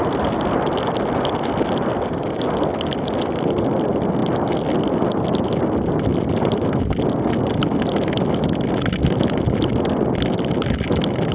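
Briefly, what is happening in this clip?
Steady wind rushing over an action camera's microphone while a recumbent cycle rides at about 15 mph, mixed with the hiss of its tyres on a rain-soaked sidewalk.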